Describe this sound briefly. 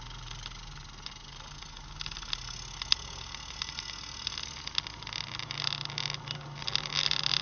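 ATV engine running at low trail speed.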